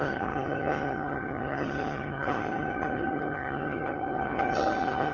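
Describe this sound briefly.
ICF-built electric local train (EMU) rolling past close by, its coaches running over the track in a steady loud rumble.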